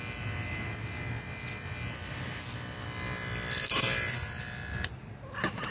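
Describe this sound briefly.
Electric hair clippers buzzing steadily as they trim a cat's fur.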